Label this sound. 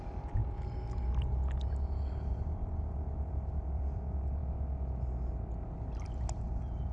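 water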